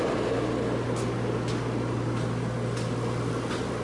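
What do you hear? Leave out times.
Steady rushing hum of a forced-air propane heater's fan and burner, with a constant low tone, growing fainter. A few faint taps are heard along the way.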